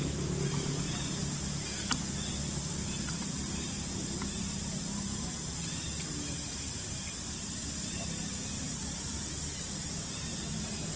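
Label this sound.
ambient noise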